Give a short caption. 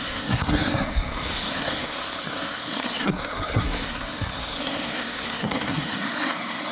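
Electric olive harvester, a pole-mounted shaker with vibrating comb fingers, running steadily as it beats through olive branches, with scattered sharp clicks and knocks.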